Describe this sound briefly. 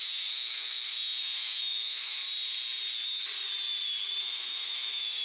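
Handheld power sander with a round sanding disc running against an old wooden plank: a steady high whine over the rasp of sandpaper on wood.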